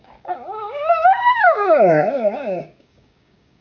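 A large dog giving one long, wavering howl that rises in pitch and then slides down low, lasting about two and a half seconds.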